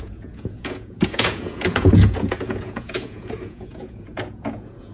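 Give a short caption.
A portable sewing machine being lifted and set down on a table: scattered clicks and rattles of handling.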